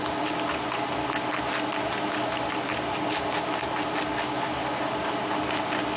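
A small fluffy pet chewing food, quick irregular crunchy clicks several a second, over a steady hum.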